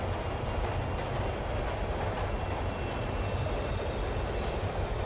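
Metro train running along the track: a steady rumble of wheels on rails.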